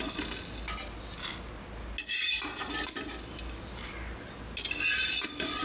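Perforated metal skimmer scraping across the bottom of an aluminium karahi, scooping up dry-roasted whole spices, with the seeds rattling on the metal. It comes in three short scraping passes, each with a sharp metal-on-metal click.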